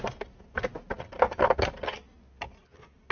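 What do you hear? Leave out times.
Irregular clicks, taps and small knocks of hard plastic as the knitting machine's plastic housing is handled and its bottom screws are undone.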